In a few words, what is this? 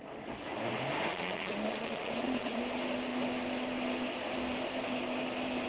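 blender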